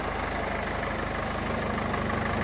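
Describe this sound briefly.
Someca 715 farm tractor's diesel engine idling steadily.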